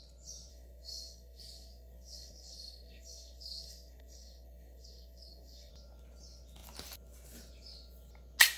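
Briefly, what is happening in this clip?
Small birds chirping in quick, repeated short notes, with sharp knocks of kitchen utensils.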